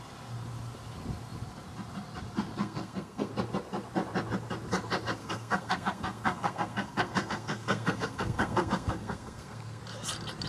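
Steam locomotive working towards the listener, its exhaust chuffing in an even beat of about four a second that grows louder, then stops near the end, followed by a short hiss of steam.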